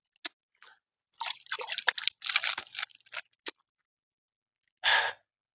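Water splashing as hands scoop it from a plastic basin onto the face: scattered drips, then a run of quick splashes, and one louder short burst about four and a half seconds in.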